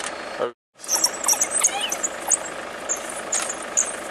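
A pack of African wild dogs twittering: many short, high-pitched chirping calls in quick succession, the excited calling of a pack at prey. The sound cuts out completely for a moment less than a second in.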